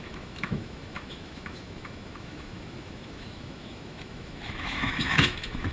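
Movement noise from a GoPro Hero 2 strapped to a dog: a few faint ticks, then, about five seconds in, a swell of rustling and one sharp knock as the dog shifts its footing on carpeted stairs.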